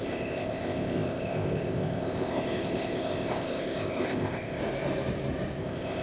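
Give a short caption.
Stockholm Metro C6 car running, heard from inside.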